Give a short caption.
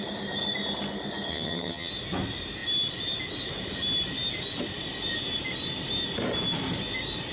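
Night insects chirping steadily in a high, continuous trill.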